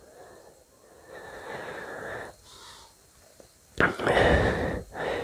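Mostly near silence, with faint breath sounds close to the microphone: a soft breath about one and a half seconds in and a longer, louder exhale starting a little after three and a half seconds in.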